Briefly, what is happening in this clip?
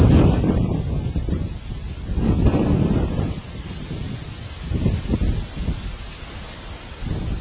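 Wind buffeting an outdoor handheld camera's microphone.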